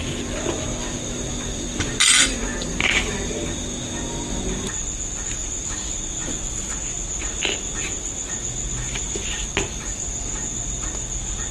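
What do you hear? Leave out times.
Metal tweezers and a pin tool clicking and scraping on a Swatch chronograph's case and movement as it is worked apart.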